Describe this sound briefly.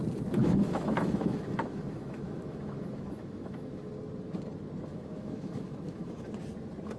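Off-road vehicle driving over rough ground, its engine running steadily under rattling and jangling as it jolts.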